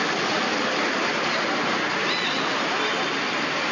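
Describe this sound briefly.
Steady rushing outdoor background noise.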